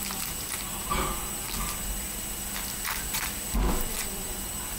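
Milk poured from a small cup over a plate of dry bird seed: faint scattered ticks and small crackles, with one dull thump about three and a half seconds in.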